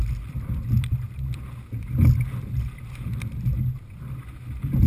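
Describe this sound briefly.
Sculling boat under way in choppy water: wind buffets the microphone and water rushes along the hull.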